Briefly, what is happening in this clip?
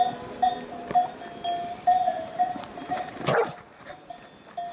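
Sheepdogs barking.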